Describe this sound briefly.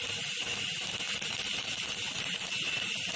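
Oil sizzling with a light, irregular crackle in a pan of rice-flour balls sautéing with onion and spices.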